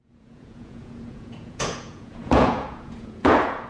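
Three heavy clunks with an echoing fade after each, the first lighter and the last two loud, about two thirds of a second apart, over a faint steady hum.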